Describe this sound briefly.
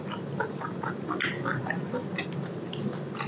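A person chewing crunchy food from a plate of beef tripe salad with fresh vegetables.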